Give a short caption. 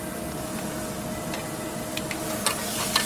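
Steady rumble and hiss of commercial gas range burners, with ground chicken sizzling under a lidded aluminium skillet and a faint steady hum throughout.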